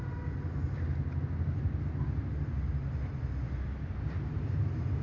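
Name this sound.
background rumble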